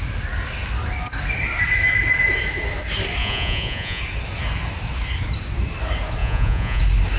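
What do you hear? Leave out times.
Birds chirping in the surrounding trees: many short, high chirps and quick falling notes scattered throughout, over a low rumble.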